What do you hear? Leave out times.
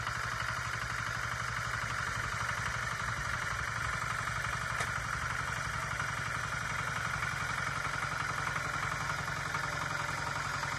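Kentavr МБ 1010ДЕ-6 walk-behind tractor's single-cylinder diesel engine running steadily under load as its rotary tiller churns wet soil.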